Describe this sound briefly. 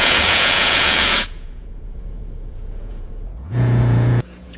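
Key-duplicating machine's deburring wheel brushing a freshly cut brass key.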